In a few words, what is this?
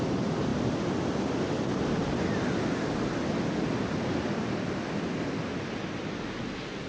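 ocean waves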